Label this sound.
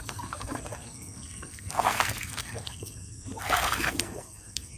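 water splashing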